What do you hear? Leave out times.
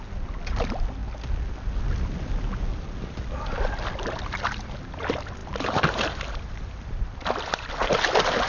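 A hooked trout thrashing at the surface close to the bank, making a string of water splashes.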